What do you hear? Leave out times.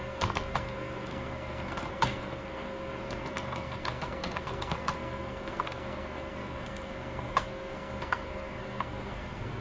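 Typing on a computer keyboard.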